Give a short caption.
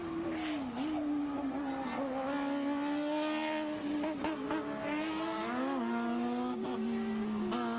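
Race buggy engine revving hard around the circuit. Its pitch climbs and drops sharply several times as it changes up through the gears, and it is loudest as a buggy passes close by.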